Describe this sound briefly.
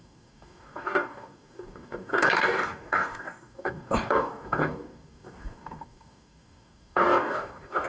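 Metal tools and a nut clinking and scraping against the steel of a Vespa's front shock mounting, in several short bursts of clatter with pauses between. The sound comes from a fumbling attempt to start a top-plate nut of the front shock absorber on its stud in a cramped spot.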